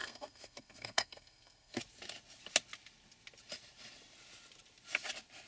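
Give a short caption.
Plastic center console trim of a Toyota RAV4 being pried and pulled loose with a plastic trim removal tool: scattered sharp clicks and snaps as clips let go, with scraping and rubbing of plastic in between.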